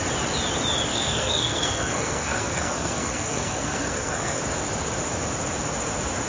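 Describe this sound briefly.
A steady, high-pitched insect chorus over a soft, even hiss, with a few short bursts of chirping bird calls.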